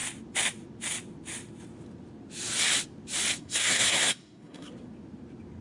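Compressed air hissing from a blow gun pressed against a Cummins L10 unit injector's STC oil port: four short puffs, then three longer blasts, the last the loudest, cutting off about four seconds in. It is an air test of the oil passage to the small lubrication hole; no air comes through, and the injector is taken to be blocked internally.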